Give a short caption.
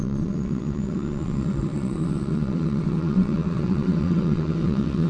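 Rescue helicopter's turbine engine spooling up on the ground.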